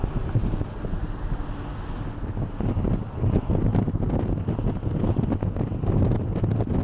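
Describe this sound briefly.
Road and engine rumble of a moving vehicle with wind buffeting the microphone.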